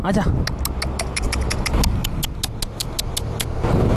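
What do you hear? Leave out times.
Road traffic: a motor vehicle engine running with a steady hum.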